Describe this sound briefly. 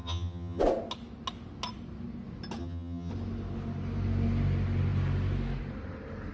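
Scattered sharp metallic clicks and knocks from work on an automatic transmission.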